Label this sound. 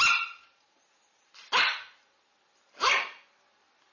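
dog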